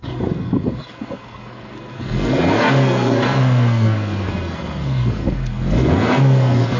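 Honda Civic hatchback's turbocharged 1.5-litre four-cylinder revved twice while standing, heard through its stock exhaust still fitted with muffler and resonator. Each rev climbs, holds briefly and falls back to idle.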